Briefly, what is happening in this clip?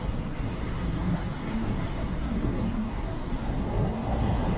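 Steady outdoor ambience, a low rumble with a soft hiss.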